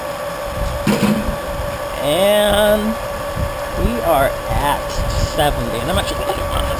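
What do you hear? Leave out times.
Small electric wort pump running with a steady whine as it pushes wort through a plate chiller.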